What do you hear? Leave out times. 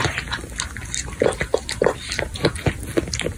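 A cat eating shredded chicken from a bowl: faint chewing and mouth sounds, with scattered short clicks.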